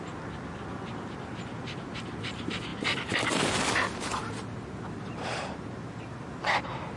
001 - Dog Running Up and Past, Panting
Field-Recording, Panting